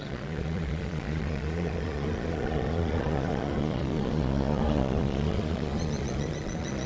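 A low, steady engine hum that swells and then eases off, like a motor vehicle passing. Near the end comes a run of quick, high chirps.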